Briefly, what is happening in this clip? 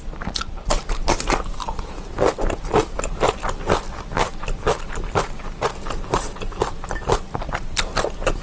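Close-miked chewing of crunchy kimchi: a long run of crisp crunches and wet mouth sounds.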